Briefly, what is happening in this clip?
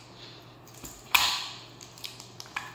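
Small objects being handled: scattered taps and clicks.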